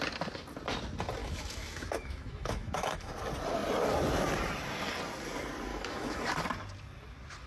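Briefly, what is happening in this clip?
Skateboard on concrete: repeated sharp clacks of the wooden deck and trucks striking the ground and ledge, with wheels rolling between them.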